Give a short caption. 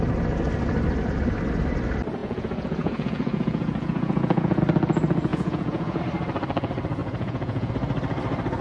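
Helicopter flying overhead, a steady drone of rotor and engine with a low rumble beneath.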